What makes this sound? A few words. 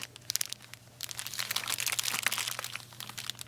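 plastic bag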